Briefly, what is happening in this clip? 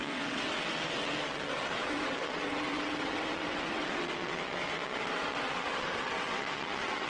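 Ferrari 2500 Grand Prix car's Lancia-derived eight-cylinder engine at racing speed, its pitch climbing and dropping back again and again as it is driven hard.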